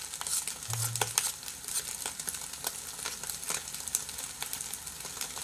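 Kimchi fried rice sizzling in oil in a wok on a portable gas burner, with irregular scrapes and taps of the utensils stirring it. Light popping crackles come from the rice as its moisture cooks off and it starts to fry in the oil.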